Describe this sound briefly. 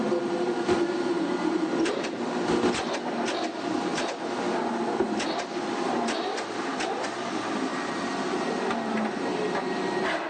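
Paper-trimming machinery running steadily, with frequent sharp clacks and knocks as stacks of paper are slid and handled on the cutter's air table.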